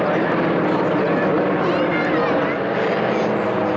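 A propeller plane's engine drones steadily as the aircraft passes overhead, with voices faintly mixed in.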